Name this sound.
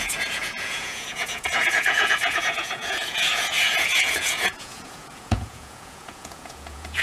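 glue bottle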